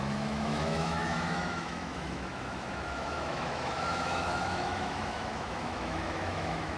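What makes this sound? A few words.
traffic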